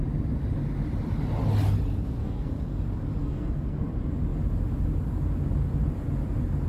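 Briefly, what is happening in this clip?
A car driving slowly, with a steady low rumble of engine and road noise.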